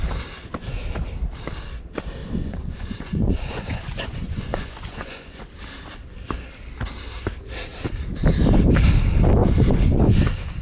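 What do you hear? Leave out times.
A trail runner's heavy, labouring breathing and footsteps on a steep rocky climb, with loud surges of breath as he nears the top out of breath.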